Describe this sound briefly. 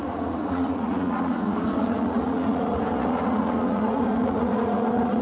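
A pack of SUPER GT race cars running one after another, their engines rising in pitch over and over as they accelerate up through the gears, several cars overlapping at once.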